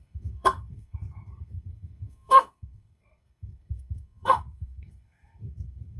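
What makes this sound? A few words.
dog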